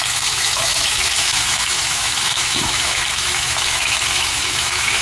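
Masala-coated pompano pieces sizzling steadily in sesame oil on a flat tawa, with a constant crackle of spattering oil. A few faint ticks come as the pieces are turned with metal tongs.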